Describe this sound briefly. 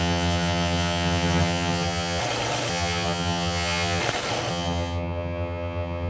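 Lathe motor running with a steady hum while an abrasive pad sands a spinning cast-resin bangle, giving an even hiss.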